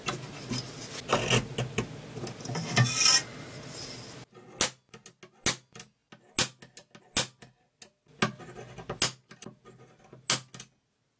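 Steel scriber scratching layout lines into a dye-coated metal plate along a steel rule, followed from about four and a half seconds in by an automatic center punch snapping sharply, about one snap a second, to mark points on the layout.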